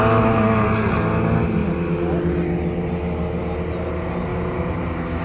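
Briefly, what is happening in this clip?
Several Mini 1000 class race cars, with their roughly 1000 cc engines of about 100 hp, running hard as they lap the circuit. The notes of the overlapping engines rise and fall with the revs as the cars come through the bends and pass.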